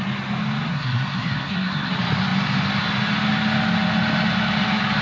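Engines of sugarcane harvesting machinery running with a steady hum, growing gradually louder.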